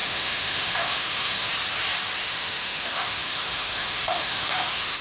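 Chopped tomatoes and onions sizzling steadily in oil in a kadai as they sauté, with a few faint scrapes of the spoon stirring them. The sizzle drops a little near the end.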